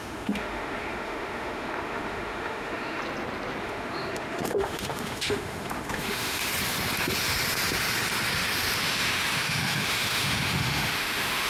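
A heavy lidded pan set down on a metal tray with a few sharp metal clanks, followed by a steady sizzling hiss as the hot pan steams.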